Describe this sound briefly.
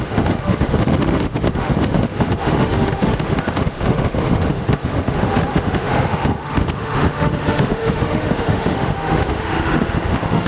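Inside the cabin of a 1995 Neon ACR race car at speed: its four-cylinder engine note climbs in pitch again and again as it pulls through the gears, dropping back between, over loud road and wind noise.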